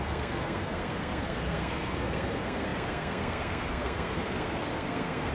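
Steady, even hiss with a low hum underneath, unchanging throughout: background noise of the recording or room, with no speech.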